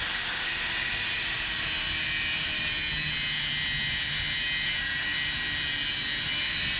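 Electric angle grinder running at full speed, its cutting disc grinding into a thin metal rod: a steady, high whine that holds level throughout.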